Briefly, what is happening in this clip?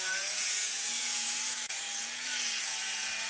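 Electric angle grinder with a wire cup brush scouring rust off a cast-iron lathe bed: a steady motor whine over a harsh scratching hiss, the whine dipping in pitch whenever the brush is pressed harder.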